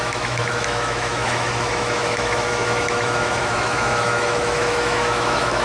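Electric motors of motorized roll-down hurricane screens running as the screens lower, a steady hum with a held whine and a few faint ticks.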